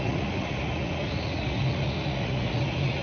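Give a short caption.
Cessna 172's engine and propeller running steadily, heard inside the cabin through a landing.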